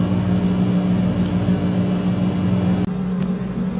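Steady low electrical hum with a layer of hiss, part of the hum dropping away about three seconds in.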